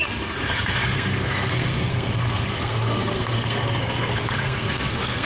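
Shop room tone: a steady low hum with a few faint clicks.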